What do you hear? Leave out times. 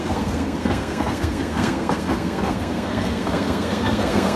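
Freight train of car-transporter and hopper wagons rolling past close by.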